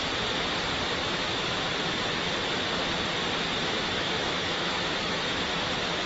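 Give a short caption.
Steady, even background hiss with a faint high steady tone running through it, and no distinct events.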